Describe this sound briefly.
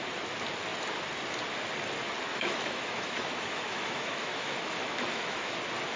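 Rain falling steadily.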